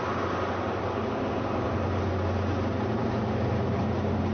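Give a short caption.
Diesel engine of a Class 43 High Speed Train power car running with a steady low drone as the train moves slowly past.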